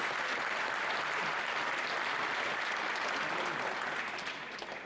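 Audience applauding, then dying away from about four seconds in.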